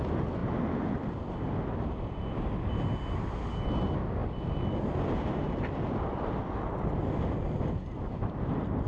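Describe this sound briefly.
Wind buffeting a GoPro microphone on a moving bicycle: a loud, steady rumble that flutters in level.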